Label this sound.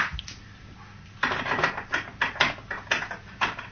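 handling noise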